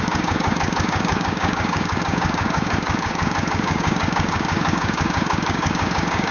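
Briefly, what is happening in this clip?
Single-cylinder diesel engine running steadily with a rapid, even chugging beat, driving a rice milling machine.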